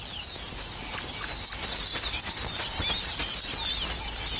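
Outdoor savanna ambience: small birds chirping in quick, high twitters, with scattered faint clicks and insect ticking.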